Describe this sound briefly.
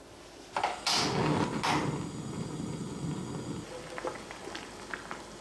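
Kitchen prep sounds of broth ingredients being handled and set into a stainless steel pot of water: scattered light knocks, clinks and small splashes.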